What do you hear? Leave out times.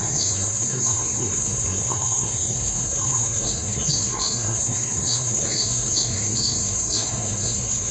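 Tropical rainforest ambience: a steady high-pitched insect drone, with a bird giving runs of short, quick, high notes that fall in pitch, and a lower call repeated at even intervals.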